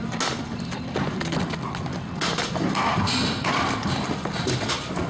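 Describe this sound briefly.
Hoofbeats of a ridden horse moving over a dirt yard: a run of irregular clip-clop strikes.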